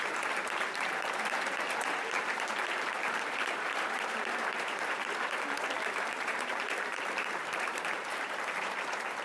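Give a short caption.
Audience applauding.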